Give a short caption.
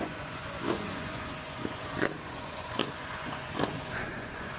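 Yamaha Super Ténéré 1200's parallel-twin engine idling with its radiator fan running as a steady whine. Over it, other motorcycles rev several times, each note falling away, and there are a few short sharp knocks.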